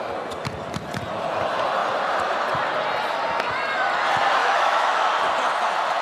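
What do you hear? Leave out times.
Tennis ball struck back and forth in a rally.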